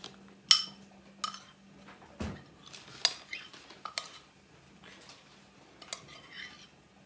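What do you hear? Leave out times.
A metal spoon scraping a soft garlic-butter mixture out of a ceramic bowl, clinking against the bowls in a run of sharp, irregular clinks.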